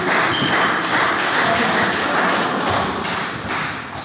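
Table tennis rally: the plastic ball clicking off rubber bats and the table as a defensive chopper trades strokes with an attacker, with brief shoe squeaks on the hall floor.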